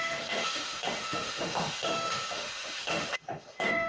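Sliced onions and green chillies sizzling in hot oil in a steel kadai while a steel spatula stirs them, clicking and scraping against the pan, as they are sautéed until translucent. A faint steady high tone runs underneath, and the sound drops out briefly near the end.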